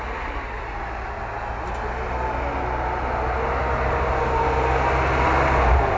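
UAZ-469 off-roader's engine running as it drives up the track toward the listener, growing steadily louder, with a low rumble beneath and its engine note coming through more clearly from about halfway in.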